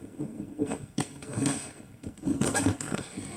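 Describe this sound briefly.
Handling noise from a KW Etui folding plate camera being folded shut.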